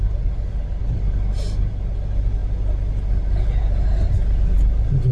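Steady low rumble of a car running, heard from inside its cabin.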